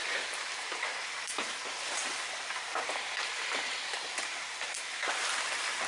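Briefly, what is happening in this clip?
Bonsai scissors snipping the shoots of a small satsuki azalea being pruned.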